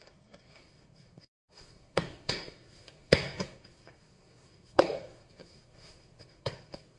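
Hands pressing and patting soft pizza dough flat on a cornmeal-dusted metal board: about six scattered soft taps and thumps, the loudest about five seconds in.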